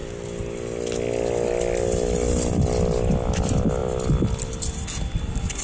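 A motor's steady hum swells over a couple of seconds and then fades, holding one pitch throughout. A few short knocks and bumps sound in the middle.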